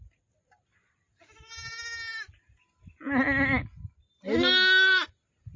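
Newborn lambs bleating three times in quick succession, calling for their mothers: the first call high and thin, the next two lower and quavering, and the third the loudest.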